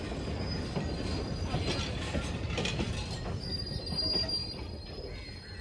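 Passenger train coaches rolling along the track: a steady low rumble with a few knocks, and a thin high squeal from the wheels that comes and goes, strongest a little after the middle.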